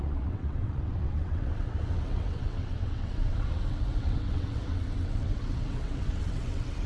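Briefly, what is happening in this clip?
Steady city street traffic noise, a low rumble of passing cars.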